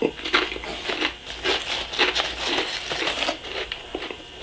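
Potato chips crunching as they are chewed, a run of faint, crisp crackles, with the plastic chip bag crinkling as a hand reaches into it about two and a half seconds in.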